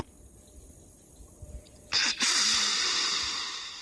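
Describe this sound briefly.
White-tailed deer grunt sounds during the rut.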